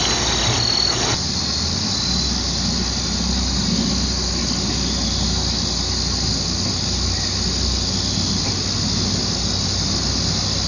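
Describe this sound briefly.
A steady, high-pitched chorus of crickets and other insects, typical of early fall, with a couple of brief chirps over it.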